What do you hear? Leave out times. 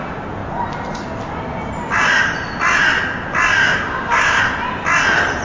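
A crow cawing.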